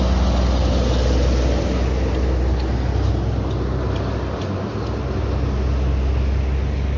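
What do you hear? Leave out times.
Heavy diesel trucks hauling loaded low-bed trailers driving past, engines running with a steady low drone.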